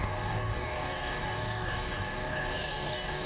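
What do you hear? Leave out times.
Isuzu minibus engine and road noise heard from inside the passenger cabin: a steady droning hum.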